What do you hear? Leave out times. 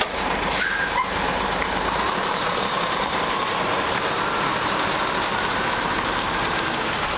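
Heavy diesel tractor unit pulling a flatbed semi-trailer slowly past: steady engine and tyre noise.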